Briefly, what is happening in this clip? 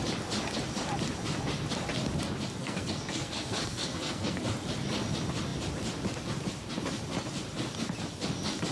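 Reading T-1 class 4-8-4 steam locomotive No. 2102 running under steam.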